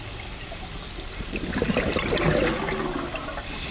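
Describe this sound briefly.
Scuba breathing through a regulator underwater.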